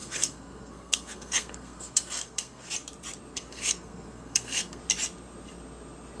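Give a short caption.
Knife chopping lemon zest on a cutting board.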